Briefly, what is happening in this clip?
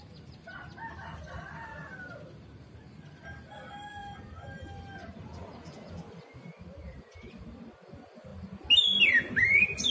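Orange-headed thrush singing loud, high, quickly varied phrases in four bursts.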